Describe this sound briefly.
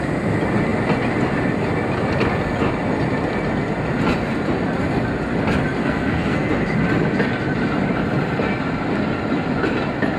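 Narrow-gauge steam train, the 1927 locomotive 'Plettenberg' with its wagons and coaches, rolling past at low speed. Wheels clack over the rail joints, with a thin high wheel squeal. The sound fades steadily as the train pulls away.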